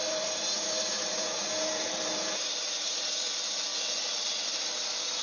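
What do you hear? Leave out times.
Electric band sawmill with a 15 kW motor, its band blade sawing lengthwise through a large log: a loud, steady, high-pitched sawing hiss.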